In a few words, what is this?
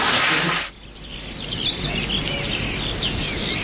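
birds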